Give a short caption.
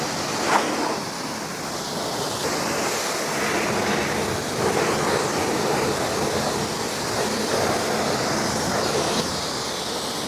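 High-pressure water jet from a BTALI 4HP commercial pressure washer, spraying steadily onto a car's body panels and wheel to rinse off shampoo foam, with a few brief louder surges.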